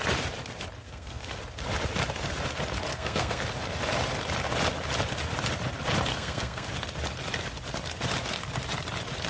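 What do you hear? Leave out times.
Charcoal poured from a plastic sack into an earthing pit around the earth rod.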